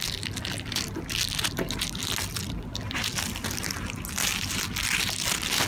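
Wet tape and plastic wrapping of a taped-up package crinkling and tearing as it is pulled open by gloved hands, a run of irregular crackles.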